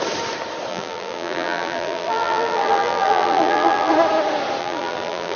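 A fly buzzing close by in a wavering, drawn-out hum for about two and a half seconds, starting about one and a half seconds in, over quiet forest background.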